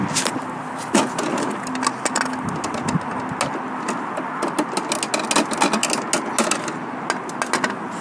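Plastic toy garbage truck's side-loader arm and toy trash bin worked by hand, giving a run of irregular light plastic clicks and taps.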